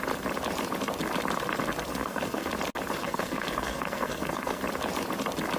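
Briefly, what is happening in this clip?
A whole duck simmering in its juices in a cast iron Dutch oven.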